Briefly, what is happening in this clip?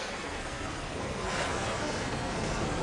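Wind noise on the microphone: a steady rushing hiss with a low rumble, slowly growing louder.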